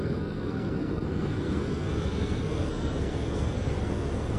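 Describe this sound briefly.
Heavy diesel truck engine running steadily at idle, a constant low hum without change.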